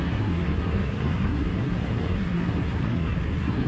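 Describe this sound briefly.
Suzuki V-Strom 1000 V-twin motorcycle cruising at a steady speed on the open road, its engine and rushing wind noise running unchanged.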